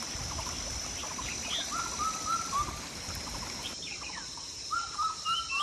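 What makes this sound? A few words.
birds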